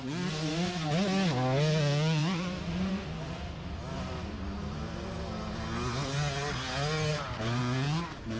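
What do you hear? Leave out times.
Dirt bike engines racing, their pitch climbing and dropping again and again as the riders accelerate and shift gears.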